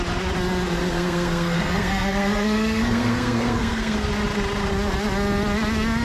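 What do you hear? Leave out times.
IAME SSE 175cc two-stroke kart engine, unrestricted on a 30 mm Dellorto carburettor, running hard on track, its pitch rising and falling again and again as the kart accelerates and slows through the corners. It runs butter smooth.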